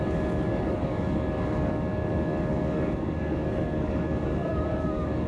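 Inside the cabin of an Airbus A320 with IAE V2527 turbofan engines climbing out after takeoff: a steady, loud roar of engines and airflow with a steady whine mixed in.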